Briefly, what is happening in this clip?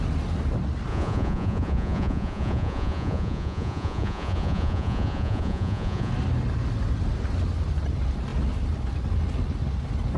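A vehicle driving over a rough gravel and rock track, with wind buffeting the microphone: a steady, loud, low rumble.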